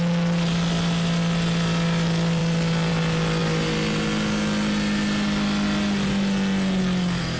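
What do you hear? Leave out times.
Porsche 718 Clubsport's naturally aspirated flat-six heard from inside the car at full race pace. Engine pitch climbs with the revs and drops back at each gear change.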